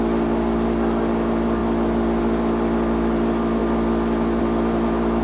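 Steady electrical hum with several even tones and a faint hiss underneath, unchanging throughout: background noise of the recording chain.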